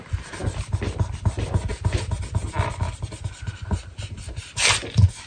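Fingertips rubbing a paper sticker down flat onto a planner page: a faint run of quick papery rubbing strokes, with a couple of louder strokes near the end.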